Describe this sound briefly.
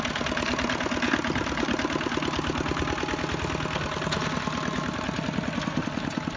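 Kubota ZT155 walking tractor's single-cylinder diesel engine chugging steadily under the load of a trailer of rice sacks.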